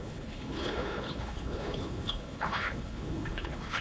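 Small clicks and taps of a wristwatch case and hand tools being handled on a workbench, with several sharp clicks in the second half and the loudest just before the end.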